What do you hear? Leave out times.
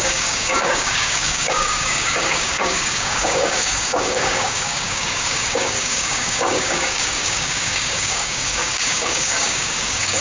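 Chopped onions sizzling in hot oil and butter on a medium-to-high flame, being sautéed until they turn golden. A slotted spatula stirring them scrapes and taps against the pan at irregular moments over the steady sizzle.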